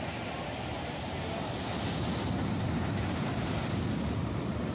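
Ocean surf: small waves breaking and washing up the sand, a steady rushing hiss of water that swells about two seconds in.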